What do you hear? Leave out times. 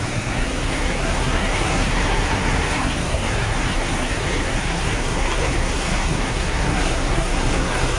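Steady road and traffic noise heard from a moving motorbike: a low rumble of engine, tyres and wind.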